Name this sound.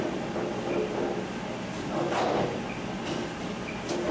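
bowling ball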